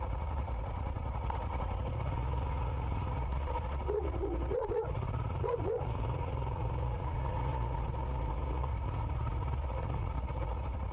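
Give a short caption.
Suzuki SV650's V-twin engine running at low speed while filtering through slow traffic, its rumble rising and falling with the throttle.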